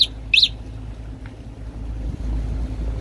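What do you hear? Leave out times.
Gulls roused by a passing boat giving short, sharp, high calls.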